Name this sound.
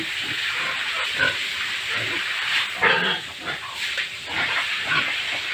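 pig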